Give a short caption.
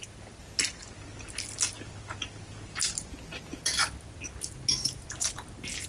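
Metal fork stirring sauce-coated instant ramen noodles on a ceramic plate.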